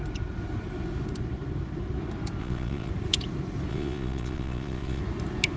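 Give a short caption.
A deep, steady rumble with a few sharp clicks scattered through it, a passage of an ambient sound-art soundtrack.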